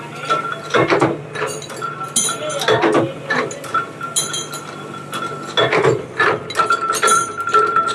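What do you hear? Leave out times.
Steady hum of the motor driving a spinning wheel against a steel rod.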